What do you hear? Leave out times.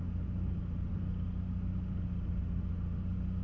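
A vehicle engine running at a steady speed, a constant low drone with road or wind noise.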